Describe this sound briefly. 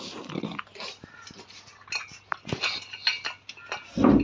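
A pug eating chapati from a steel bowl.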